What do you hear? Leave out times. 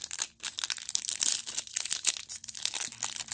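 Foil wrapper of a 2017 Panini Prestige football card pack crinkling and tearing as it is torn open by hand and the cards are pulled out.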